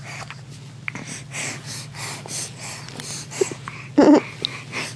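Baby's soft, quick breathing and mouth noises around a pacifier, with a short grunt about four seconds in.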